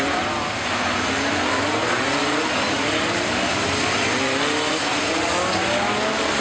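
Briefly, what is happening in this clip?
A pack of BriSCA F2 stock cars racing together, many engines running at once. Their overlapping notes keep climbing and dropping as the drivers rev.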